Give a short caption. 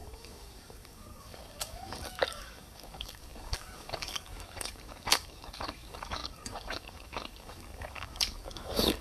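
Close-miked eating sounds of rice and saag eaten by hand: chewing and mouth smacking with many scattered sharp clicks and a few louder bursts.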